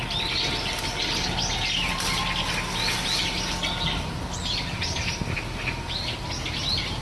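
Small birds chirping in many short, quick calls, faint, over a low steady background hum.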